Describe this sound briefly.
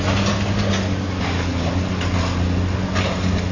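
Long-reach demolition excavator's diesel engine running under varying load, with concrete crunching and debris clattering as its jaws tear at the building.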